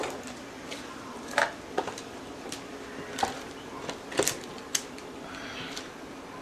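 Scattered light clicks and taps, about six over several seconds, from paint bottles and cups being handled and set down on a worktable, over a faint steady hum.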